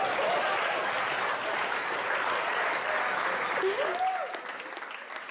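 Audience applauding, with scattered voices in the crowd; the applause dies down over the last couple of seconds.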